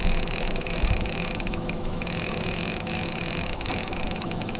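Fishing reel's clicker ticking in irregular runs as line is pulled off by hand, over a steady hiss of wind and water.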